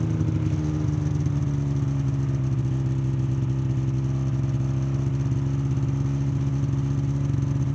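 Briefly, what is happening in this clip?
Snowmobile engine revving unevenly as the sled creeps to a stop.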